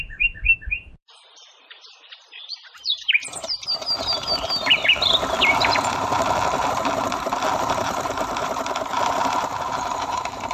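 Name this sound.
electric motor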